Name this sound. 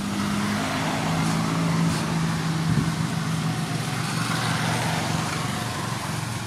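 engine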